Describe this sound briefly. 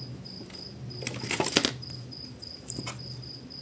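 Small plastic-and-metal USB-C adapters handled on a wooden tabletop: a few light clicks and taps as they are picked up and set down.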